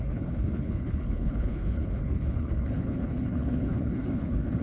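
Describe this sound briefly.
Truck driving along a snow-covered road, heard from inside the cab.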